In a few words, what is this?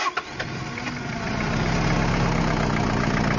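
diesel engine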